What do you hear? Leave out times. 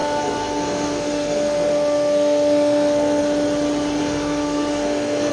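Multi-head CNC wood router running, its spindles giving a steady whine over the hiss of the cut as they carve a wood board.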